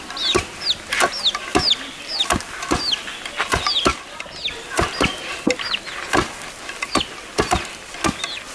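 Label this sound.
knocking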